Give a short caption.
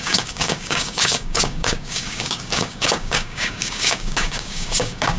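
Tarot deck being shuffled by hand.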